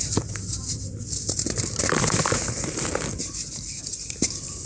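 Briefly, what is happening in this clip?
Chunks of dry cement crumbled by hand: gritty crunching and crackling as fragments and powder fall onto loose cement.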